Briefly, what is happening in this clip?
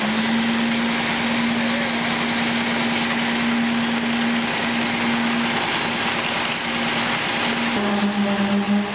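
A machine's motor running steadily with a loud hum.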